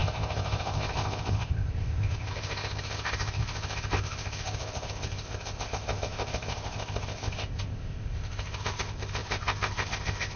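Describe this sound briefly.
Hand saw cutting through the hard shell of a large painted spiny lobster: a steady rasping of quick back-and-forth strokes, broken by two short pauses.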